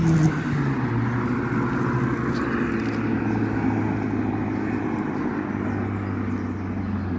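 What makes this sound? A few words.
car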